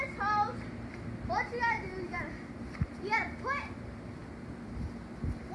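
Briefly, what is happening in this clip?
A child's high-pitched voice calling out and chattering in short bursts throughout, with a faint steady hum beneath.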